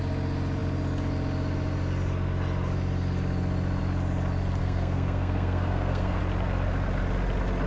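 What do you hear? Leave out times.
Takeuchi TB235-2 mini excavator's diesel engine running steadily.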